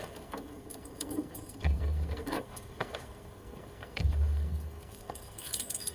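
Small metal objects jangling and clicking, with a denser burst of jingling near the end and two short low rumbles in the middle.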